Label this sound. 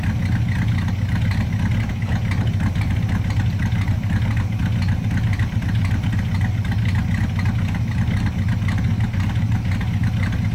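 truck engine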